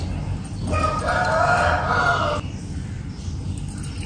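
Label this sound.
frying garlic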